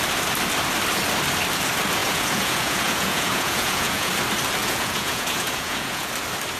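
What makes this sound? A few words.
rain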